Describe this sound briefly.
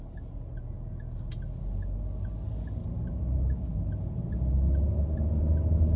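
A car pulling away from a stop.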